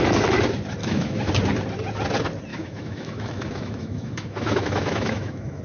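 Flock of domestic pigeons cooing, with a burst of wing flapping lasting about a second at the start as a bird takes off.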